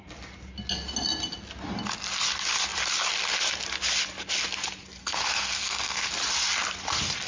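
A paper butter wrapper rubbed around the inside of a metal cake mould, a crinkling scrape in long strokes with a short break about four and a half seconds in. Before it, about half a second in, a few clinks of a spoon against a glass bowl.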